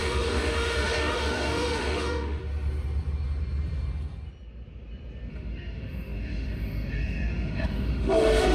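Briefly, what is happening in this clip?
Union Pacific diesel locomotives running past with an intermodal train: a loud, steady engine rumble.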